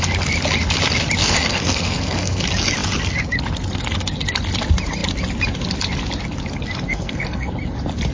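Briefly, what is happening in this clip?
Waterfowl, the young swans and geese, calling softly now and then in short calls over a steady low rumble.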